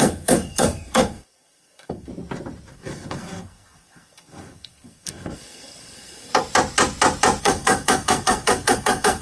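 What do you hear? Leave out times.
Claw hammer nailing corrugated roofing sheet down onto the wooden rafters.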